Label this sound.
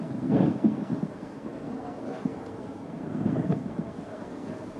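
fetal Doppler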